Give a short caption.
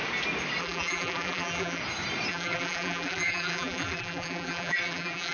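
Heavy rain falling steadily, an even hiss of drops splashing on a paved patio, with scattered sharp ticks of nearby drips throughout.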